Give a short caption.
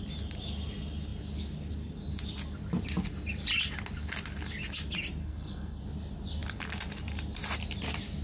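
Plastic candy-bar wrappers crinkling and tearing as they are opened by hand, in irregular bursts of crackle, over a steady low hum.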